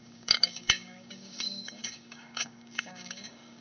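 Sharp metal clinks from a cast carburetor body and hand tools being handled on a steel workbench: a few separate taps, two close together about half a second in and two more near the end, over a steady low hum.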